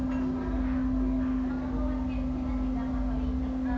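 A steady machine hum holding one constant pitch, with a low rumble beneath it and indistinct voices in the room.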